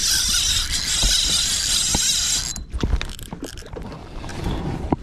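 Fishing reel whirring as line pays out on a cast, for about three seconds, stopped suddenly, then a few light clicks and knocks of the reel and tackle.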